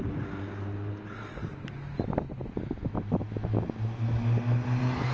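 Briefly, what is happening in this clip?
A 2002 Acura RSX Type S's 2.0-litre four-cylinder through a Borla cat-back exhaust.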